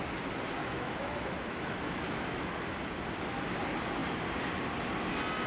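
R142A subway train approaching along elevated track, a steady rumble of wheels on rail that grows slowly louder as it nears.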